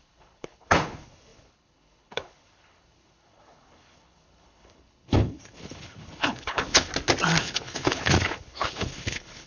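Dull thumps and knocks: a single thud about half a second in and a lighter one a second later, then a heavy thump about five seconds in followed by a busy run of knocking and clatter.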